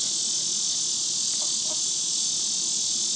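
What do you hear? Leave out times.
Steady, high-pitched chorus of insects buzzing and shrilling without a break.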